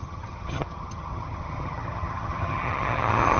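Wind buffeting a handheld camera's microphone on a moving bicycle, with a few sharp rattling clicks about half a second in. A rushing noise swells near the end.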